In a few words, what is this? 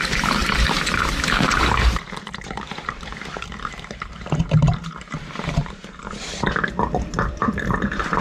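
pouring water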